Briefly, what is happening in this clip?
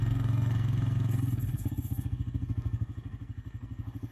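ATV engine running while towing a bale unroller carrying a round hay bale.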